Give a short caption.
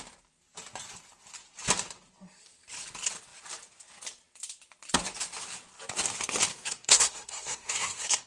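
Close handling noise in bursts: rustling, crinkling and clicking, with a few sharp knocks.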